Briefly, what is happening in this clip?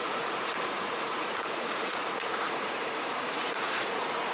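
A handful of light clicks and taps from a wristwatch on a nylon strap with steel rings and buckle being picked up and handled, over a steady hiss.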